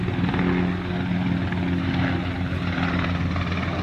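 Naval helicopter flying overhead: a steady, low engine and rotor drone.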